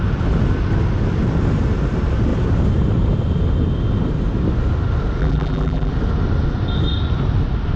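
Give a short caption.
Steady road noise from a car driving in city traffic: a low rumble of tyres and engine.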